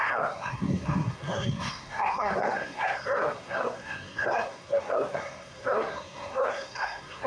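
Animals calling outdoors: a long series of short, irregular calls, about one to two a second.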